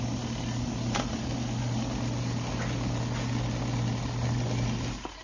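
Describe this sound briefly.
Mini portable washing machine's motor humming steadily as it churns a soapy wash.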